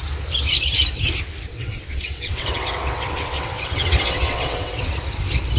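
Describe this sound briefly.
Saffron finch (canário-da-terra) singing: short phrases of quick, high notes, about a dozen of them, coming at irregular intervals with pauses in between.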